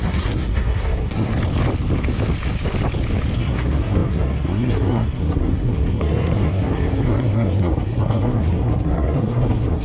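Wind noise on an action camera's microphone during a fast mountain-bike ride, with continual rattling and clicking from the bike over rough trail.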